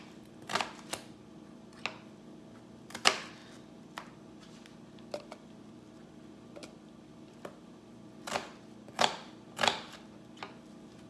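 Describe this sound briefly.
Kitchen knife cutting an onion on a plastic cutting board.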